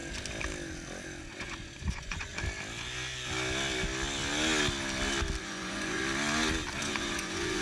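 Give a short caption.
Honda CRF230 dirt bike's air-cooled four-stroke single-cylinder engine, heard on board while riding hard: the revs rise and fall again and again as the throttle is worked. Wind noise and frequent knocks from the rough dirt track run under it.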